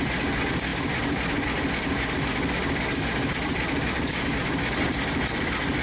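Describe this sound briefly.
Diesel locomotive engine running steadily at low power, a constant hum with a steady high whine and faint ticking over it.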